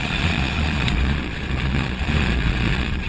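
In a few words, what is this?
wind and waves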